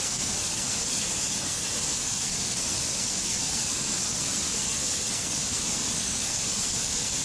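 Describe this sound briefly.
Mountain stream rushing and splashing over rocks in small cascades: a steady, unbroken roar of water.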